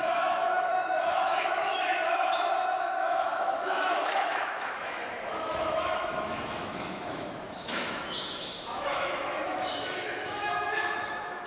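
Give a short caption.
Basketball game sound in a large gym: a ball being dribbled on a hardwood court, with players' and onlookers' voices calling out and echoing in the hall.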